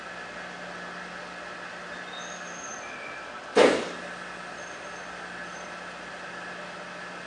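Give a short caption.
Powder-coating booth ventilation and the electrostatic powder spray gun's air running steadily, with a low hum.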